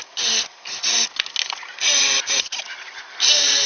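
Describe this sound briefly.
Power drill boring a screw hole through a foil mast and its adapter mount. The motor runs in many short trigger bursts, stopping and starting, and its whine rises in pitch as it spins up.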